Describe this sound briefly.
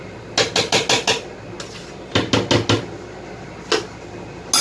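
A spoon tapping and scraping against a container while margarine is spooned into a blender jar: several clusters of quick taps.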